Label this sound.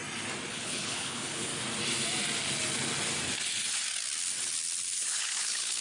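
firework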